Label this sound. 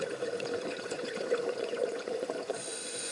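scuba bubbles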